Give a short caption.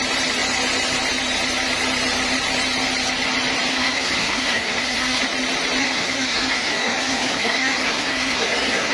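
Band sawmill running steadily: a continuous machine drone with a steady high whine.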